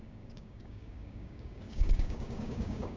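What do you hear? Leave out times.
A superb parrot (Barraband parakeet) taking off in flight.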